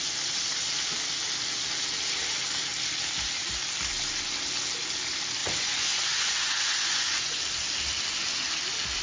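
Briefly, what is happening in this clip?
Food frying in butter in a pan on the stove.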